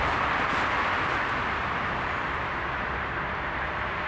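Steady hiss of motorway traffic running on without a break, with a few faint ticks in the first second.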